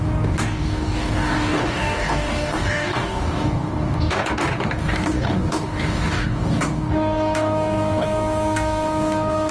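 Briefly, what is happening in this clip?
Workshop noise.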